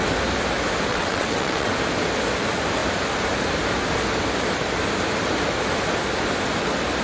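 Heavy tropical downpour: dense rain falling in a steady hiss.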